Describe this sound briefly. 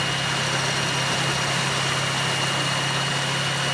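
Torqeedo 1003 electric outboard motor running steadily with the boat under way: a constant electric hum with a thin high whine, over the rush of water and wind.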